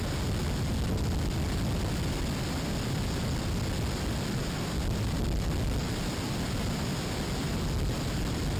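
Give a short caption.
Loud, steady rush of a large waterfall pouring down a rock face close by, with wind noise on the microphone.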